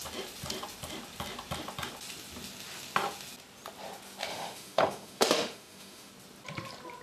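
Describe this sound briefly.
Kitchen food-prep handling: irregular clicks, taps and clatter of a knife, utensils and plates on a wooden cutting board and countertop.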